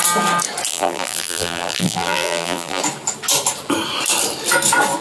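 Metal handcuffs clinking and clicking, scattered sharp clicks, as a second set of cuffs is linked to the pair already on a man's wrists to lengthen the restraint.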